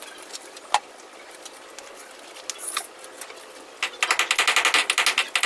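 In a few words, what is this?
clicking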